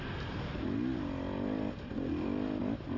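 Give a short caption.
Off-road dirt bike engine heard from on board, the revs rising and falling as the throttle is worked, with several brief drops where the throttle is rolled off.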